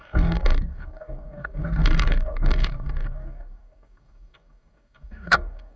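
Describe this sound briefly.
Close handling noise on a bike-mounted camera while the bicycle is stopped.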